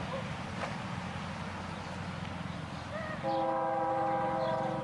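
Locomotive air horn sounding one steady multi-note chord, starting about three and a half seconds in and lasting nearly two seconds, over a low steady rumble.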